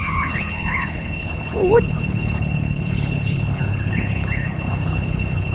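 A young macaque giving a few short, faint whimpering coo calls, the loudest about one and a half seconds in, over a steady high whine in the background.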